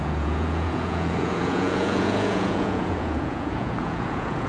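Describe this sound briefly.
Road traffic at a junction: motor vehicles running past and idling.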